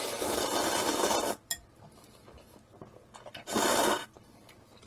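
Noodles being slurped noisily from a bowl of instant ramen: one long slurp of about a second and a half at the start, and a second, shorter slurp about four seconds in.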